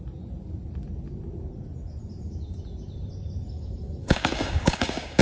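PepperBall TCP compressed-gas .68-calibre launcher firing a quick string of about five sharp shots, starting about three-quarters of the way through, with its velocity turned up to about 330 feet per second. Before the shots there are only faint bird chirps.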